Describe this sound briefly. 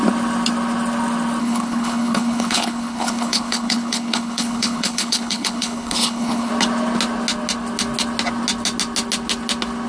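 Chef's knife cutting avocado and tapping on a plastic cutting board: a few single taps.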